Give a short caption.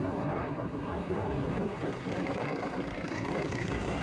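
BR Class 14 diesel-hydraulic locomotive D9539 working hard as it hauls a train past, its diesel engine making a racket.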